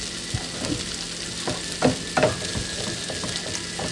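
Chopped mango and pineapple simmering and sizzling in a frying pan as the sauce cooks down, while a spatula stirs through it, with a few louder scrapes and knocks against the pan about one and a half seconds in.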